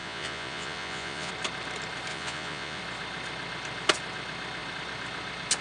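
TYM T654 tractor's diesel engine idling steadily, with a few sharp clicks as the battery pole saw and its pole are handled, the sharpest about three and a half seconds in.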